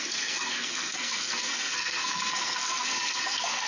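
Water poured in a steady stream from a plastic jug into a pressure cooker, splashing onto the water already in the pot. A faint ringing tone joins about two seconds in as it fills.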